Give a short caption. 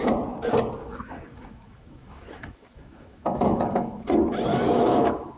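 20-volt cordless drill spinning in several short bursts as it drives screws on an air-conditioner condenser's sheet-metal casing.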